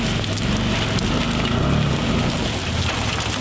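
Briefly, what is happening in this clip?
Side-by-side utility vehicle's engine running as it pushes in through thick brush, its pitch rising and falling a little, with a steady rustle and scrape of branches and leaves.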